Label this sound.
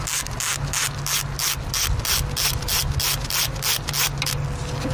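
ratchet wrench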